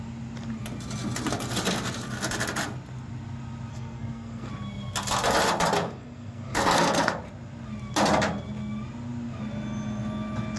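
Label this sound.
engine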